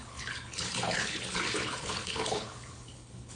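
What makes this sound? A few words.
sink tap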